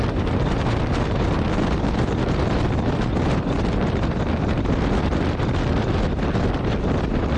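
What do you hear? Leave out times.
Steady wind rush buffeting the microphone of a motorcycle at highway speed, with the Yamaha Ténéré 700's parallel-twin engine and tyre noise mixed in underneath.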